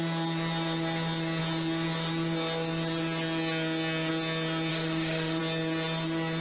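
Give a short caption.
Ryobi RROS18C brushless 18 V random orbital sander running at a steady speed while sanding a wooden board: an even motor hum with the hiss of the sanding disc rubbing on the wood.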